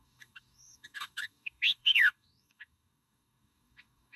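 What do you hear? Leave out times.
Red-whiskered bulbul calling.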